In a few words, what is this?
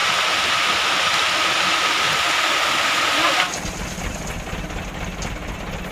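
truck engine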